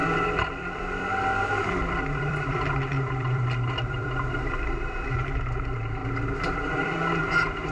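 Renault Super 5 GT Turbo's turbocharged four-cylinder engine under hard acceleration, heard from inside the cabin. Its pitch rises and drops in steps as the driver changes gear, over steady road noise and small rattles from the stripped interior.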